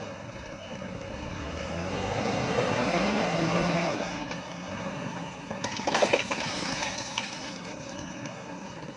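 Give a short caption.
JCB 3DX backhoe loader's diesel engine revving up and dropping back again and again as the front loader scoops gravel and lifts its bucket.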